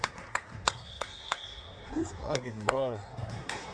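A string of sharp hand slaps with a hall echo, about eight irregular smacks, as volleyball players slap hands in a post-match handshake line. Faint voices are in the background.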